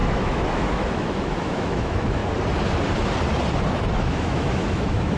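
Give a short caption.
Ocean surf surging and washing over a rock ledge, a steady rush of breaking water, with wind buffeting the microphone.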